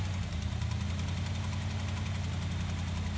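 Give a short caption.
A 1959 Ford Galaxie's 332 Thunderbird Special V8 running just after a cold start, following nine months of sitting.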